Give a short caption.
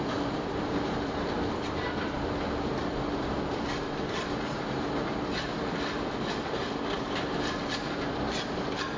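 Mortar 3D-printing equipment running steadily while the robotic arm extrudes a print.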